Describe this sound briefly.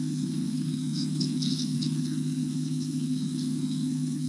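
Outdoor bush ambience.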